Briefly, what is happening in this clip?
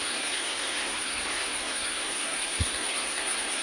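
Steady outdoor field ambience.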